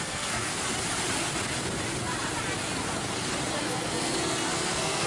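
Strong wind blowing across the microphone over rough, choppy sea.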